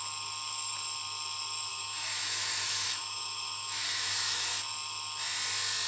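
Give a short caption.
Bench polishing motor running steadily with its buffing wheel spinning, a constant hum and whine.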